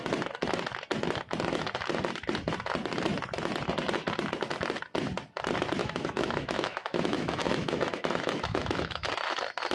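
Aerial firework shells bursting in a rapid, continuous finale barrage, booms and crackling overlapping densely, which drops away at the very end.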